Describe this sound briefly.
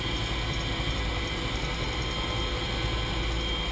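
AH-1 Cobra helicopter heard from inside its cockpit in flight.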